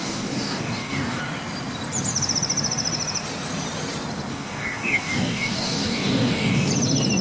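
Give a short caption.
Songbirds singing outdoors.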